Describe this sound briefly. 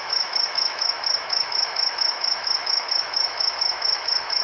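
Night insects chirping.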